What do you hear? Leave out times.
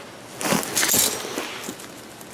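Rustling and crunching in dry hay.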